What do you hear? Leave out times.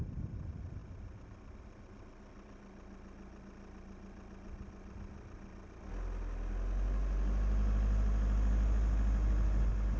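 A van's engine running at a steady low idle.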